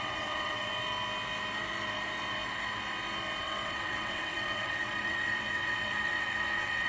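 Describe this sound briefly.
Electric lift motor of a pop-up coffee-machine cabinet whining steadily as it raises the worktop lid and the espresso machine.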